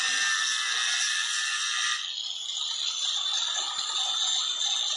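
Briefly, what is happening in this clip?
Bosch angle grinder running at reduced speed through a variable voltage reducer, with a high-pitched whine over a steady motor hiss.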